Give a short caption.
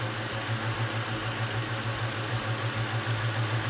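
2000 Mustang GT's 4.6-litre V8 running steadily at idle with a freshly fitted BBK 78 mm throttle body.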